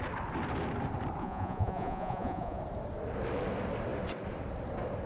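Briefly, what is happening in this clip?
Thunderstorm sound: strong wind howling, its pitch slowly rising and falling, with rain and a continuous low rumble underneath.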